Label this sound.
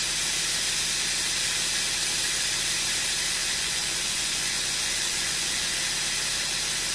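fire engine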